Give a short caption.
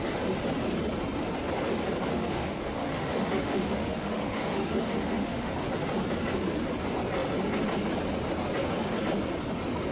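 A long string of empty open-top coal wagons rolling past: steel wheels on the rails make a loud, steady, unbroken running noise.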